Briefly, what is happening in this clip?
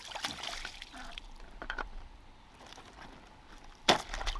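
Water sloshing and splashing in bursts among scattered small clicks.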